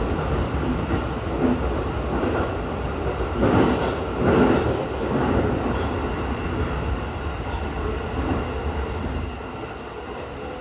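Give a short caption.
Electric commuter train running between stations, heard from inside the car.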